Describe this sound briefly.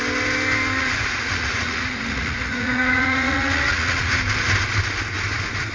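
Motorcycle engine accelerating and easing off, its pitch rising through the gears and falling again, under heavy wind noise.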